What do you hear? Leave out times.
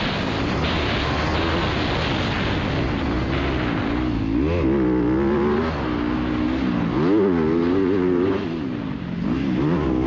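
Yamaha YZ250F's 250 cc four-stroke single-cylinder engine heard from on board the bike under race riding, its pitch climbing and dropping over and over as the throttle opens and shuts and the gears change.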